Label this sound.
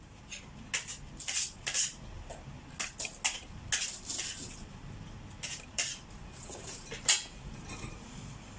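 bird cage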